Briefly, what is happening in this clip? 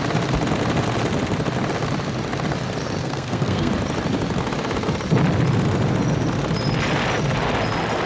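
Battle sounds.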